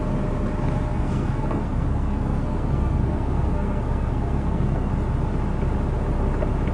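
Car engine idling, a steady low hum heard from inside the cabin; it cuts off abruptly at the very end.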